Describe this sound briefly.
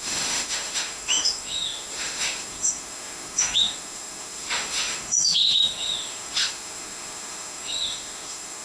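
Caged European goldfinches of the large major form (Carduelis carduelis major) calling.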